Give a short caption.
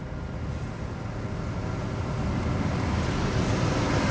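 Heavy truck driving slowly, engine running with road noise, heard from inside the cab.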